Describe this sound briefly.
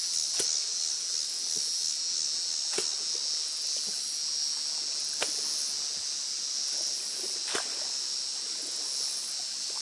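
A steady, high-pitched insect chorus with a fast pulsing trill. Scattered short clicks and light sloshing come from raking algae out of shallow water.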